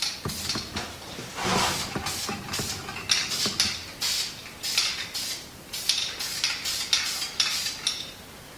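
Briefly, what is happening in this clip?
Aerosol spray paint can being shaken, its mixing ball rattling.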